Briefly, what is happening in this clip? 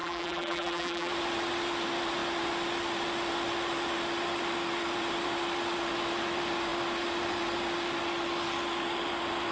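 Milling machine running steadily with one constant tone.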